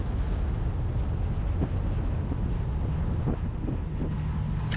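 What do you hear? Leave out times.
Car driving through town: steady engine and road noise, with the engine note shifting a few times as the car speeds up and slows. Occasional brief knocks.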